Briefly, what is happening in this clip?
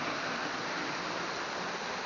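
A waterfall pouring as a thin curtain into its pool, heard up close from behind the falling water.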